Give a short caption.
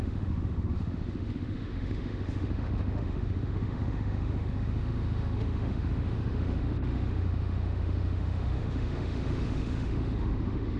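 Motorcycle engine running steadily at low speed on an off-road ride, a continuous low drone.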